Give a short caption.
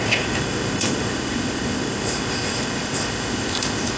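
Highlighter pens being swapped and written with: about ten sharp clicks of felt-tip caps pulled off and pushed back on as the pens change, with faint scratching of the felt tips on paper between them.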